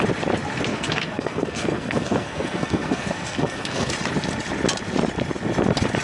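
Tracked mini excavator's engine running as it works, with wind buffeting the microphone and scattered knocks.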